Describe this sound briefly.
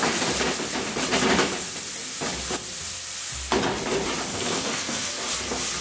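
Marsala wine sizzling and hissing loudly in a hot pan of sliced mushrooms as it flares up, with knocks and scrapes of the stainless steel pan being moved on the gas burner grate.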